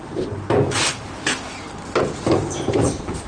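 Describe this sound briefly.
Irregular clicks and clunks from an AdBlue pump nozzle being worked at a truck's tank, more than a dozen over the stretch; the nozzle's trigger keeps cutting off if pressed fully, so the fill goes in as a slow trickle.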